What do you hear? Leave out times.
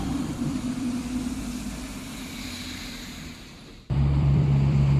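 Heavy dump trucks' diesel engines and tyres on a snowy road as the trucks drive past.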